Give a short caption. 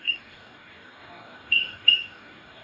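Marker squeaking on a whiteboard while writing: a run of short, high squeaks, about nine in quick succession.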